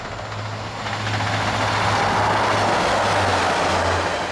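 Pacer diesel multiple unit running close past a station platform: the rush of wheels on rail builds from about a second in, peaks, and fades near the end, over a low steady engine drone.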